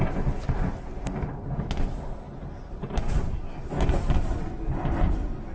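Distant explosions rumbling low, with several irregular dull booms and thuds spread through, heard from a vehicle.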